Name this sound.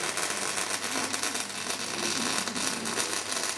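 MIG welder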